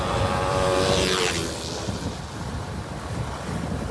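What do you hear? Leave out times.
Wind rushing over the microphone over the rumble of a moving vehicle's engine.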